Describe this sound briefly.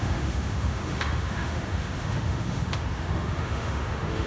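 Street ambience.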